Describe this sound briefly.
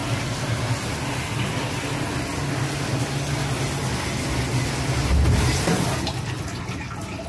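Hobart door-type commercial dishwasher running with a steady rush of water spray.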